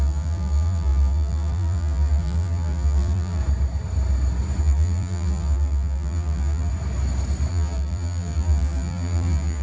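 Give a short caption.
BNSF diesel freight locomotives running with a steady deep rumble as the train moves slowly past.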